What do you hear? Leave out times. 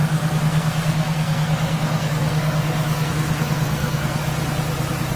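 A 1942 Plymouth coupe's swapped-in 340 Plymouth Duster V8 idling steadily with an even low hum.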